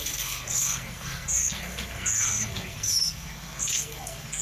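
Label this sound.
bird chicks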